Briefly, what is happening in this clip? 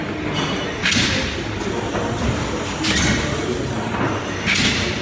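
Cross-compound mill steam engine turning over slowly during start-up.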